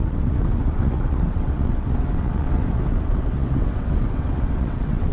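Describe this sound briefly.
Wind and road noise rushing over the microphone of a Yamaha sport motorcycle riding at speed, with the engine's steady note underneath. The engine note rises a little.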